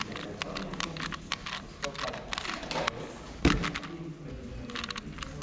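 Rapid, irregular small clicks and taps of a puzzle being handled, with two louder knocks, one a little under three and a half seconds in and one near the end; voices murmur in the background.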